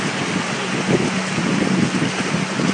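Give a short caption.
Wind buffeting the microphone and water rushing past the hull of a small electric boat under way, growing steadily louder as it gathers speed.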